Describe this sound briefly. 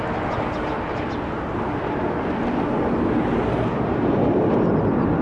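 Twin-engine jet airliners' turbofan engines heard across an airfield: a steady rushing noise over a low drone.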